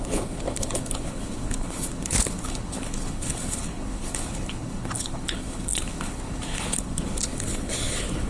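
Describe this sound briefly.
Several people chewing and crunching mouthfuls of dry puffed rice (murmura) with sev, and hands scooping through the puffed rice on the plate: a steady run of small crackles and crunches.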